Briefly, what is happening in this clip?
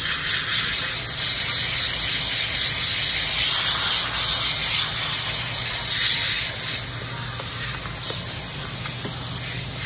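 Garden hose spray nozzle hissing steadily as water is sprayed onto a dog's soapy coat and the wet concrete during rinsing, with a steady low hum underneath.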